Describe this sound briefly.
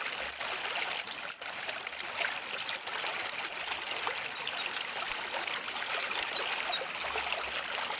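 Steady trickle of running water.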